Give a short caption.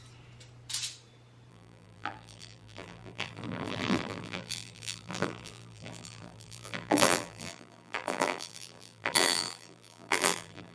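Dishes and cutlery clinking and clattering as they are handled and put away, a long run of short sharp knocks and clinks, some grouped closely together, over a steady low hum.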